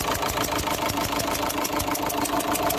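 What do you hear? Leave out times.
Opel Zafira 1.9 CDTI four-cylinder diesel idling with a fast, even ticking: compression is escaping past the number 2 injector, whose copper sealing washer needs replacing.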